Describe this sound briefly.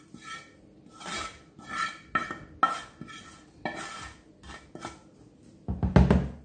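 Wooden spoon scraping and tapping against a non-stick frying pan in repeated short strokes, scraping out fried tempering.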